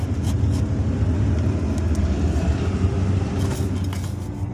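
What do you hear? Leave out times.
Gritty potting mix of sand and rice husk scooped and poured into a plastic pot and pressed down around the roots, with scattered crackly rustles, over a steady low droning hum.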